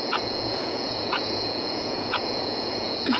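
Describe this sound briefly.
Steady night-time chirring of crickets.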